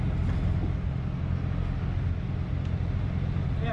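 Steady low engine hum and road noise from inside a moving bus.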